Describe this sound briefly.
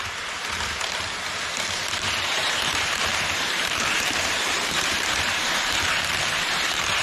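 HO scale model trains, an E5 series Shinkansen and an EH200-hauled freight train, running on KATO Unitrack viaduct track, their wheels giving a steady rattling hiss.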